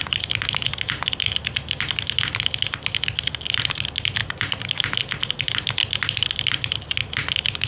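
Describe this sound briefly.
Fast, continuous typing on a SingaKBD Unikorn R2.2 mechanical keyboard with lubed Cherry MX Black Hyperglide linear switches, an aluminium plate and GMK keycaps.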